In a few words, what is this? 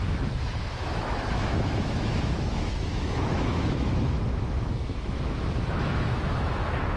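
ocean surf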